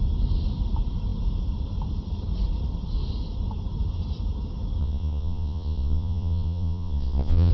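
Ford Transit diesel engine idling, heard as a steady low rumble from inside the cab, with a few faint taps. Near the end the rumble suddenly gets louder.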